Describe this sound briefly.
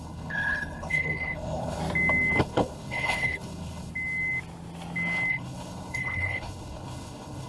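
Pickup truck engine running as the truck pulls away.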